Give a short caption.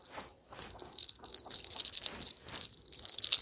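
Fingers working through long hair at the scalp during a head massage, a close, crackly rustling that rises and falls.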